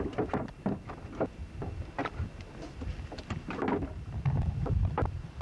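Irregular knocks and clatter of things being handled on a wooden boat, the loudest right at the start, over a low rumble.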